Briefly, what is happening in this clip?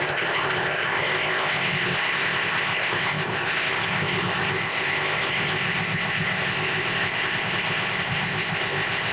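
International Harvester 454 tractor's C157 four-cylinder gasoline engine, just started from cold, running steadily.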